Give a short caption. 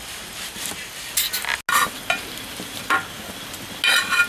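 Roti cooking on a flat iron pan over a wood fire: scattered sharp clicks and knocks, with a few short runs of metallic clinks, over a faint steady background.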